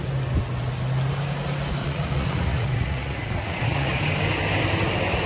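Off-road pickup truck engine idling with a steady low hum; a higher hiss joins about three and a half seconds in.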